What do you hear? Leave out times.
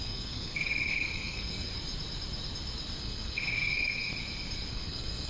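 Insect chorus: a steady high shrill.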